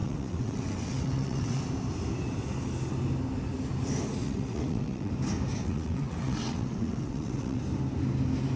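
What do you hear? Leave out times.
Double-stack intermodal freight cars rolling past close by: a steady rumble and clatter of steel wheels on rail.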